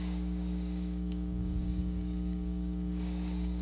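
Steady electrical mains hum, a low buzz with many overtones, running throughout. A few faint small clicks sound over it.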